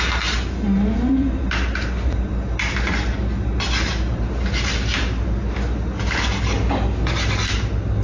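A knife cutting slices of sandwich bread into cubes on a plate. It makes a series of short scraping strokes, about one every second, as the blade saws through the bread against the plate.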